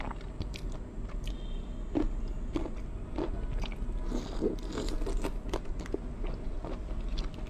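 Eating a whole raw marinated prawn: irregular crunching and crackling of the shell as it is bitten and pulled apart, with wet chewing, close to the microphone.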